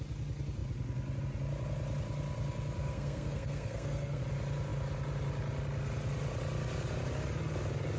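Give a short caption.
ATV engine running under throttle.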